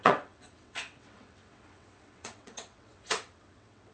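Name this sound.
telescope eyepiece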